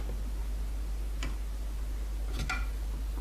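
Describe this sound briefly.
Soldering work on a circuit board: about five light, sharp clicks and taps, spread out and separate from one another.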